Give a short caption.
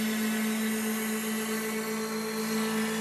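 CNC milling machine's 3/4-inch carbide end mill roughing out a mahogany pattern, a steady pitched spindle hum under a loud hiss of wood being cut.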